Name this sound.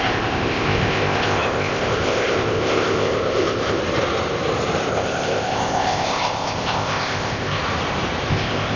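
jet aircraft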